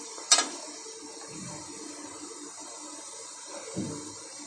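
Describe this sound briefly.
Steady hiss of water boiling in the pot under an aluminium steamer plate, with a few sharp clicks as plastic lids filled with rice-papad batter are set down on the metal plate.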